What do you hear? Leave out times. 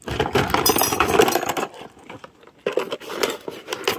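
Household objects handled and set down in several separate bursts of clatter and rustle: a plastic mesh basket, a glass bottle and a food container knocking and scraping together.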